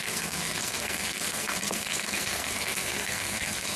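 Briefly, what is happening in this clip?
Thin streams of a small woodland waterfall splashing steadily onto the rocks and water below, with many small drop impacts.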